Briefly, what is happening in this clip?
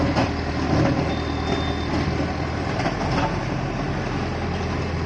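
Terex TLB 740S backhoe loader's diesel engine running steadily while the backhoe bucket digs into rubble.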